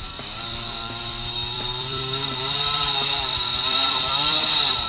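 Dirt bike engine revving, its pitch rising and falling, while the bike is stuck in a rut and being pushed out.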